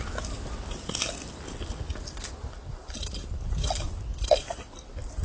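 Cheetah chewing and biting into a fresh kill, with irregular crunches of meat and bone.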